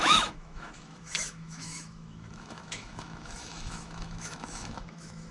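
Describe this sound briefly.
Axial Early Bronco scale RC crawler climbing over rock on RC4WD Attitude M/T tyres: a string of short scraping, rasping sounds from tyres and chassis grinding on the rock.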